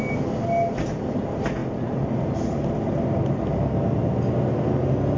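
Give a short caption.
Neoplan N 4416 Centroliner city bus heard from inside while driving: a steady engine and road hum.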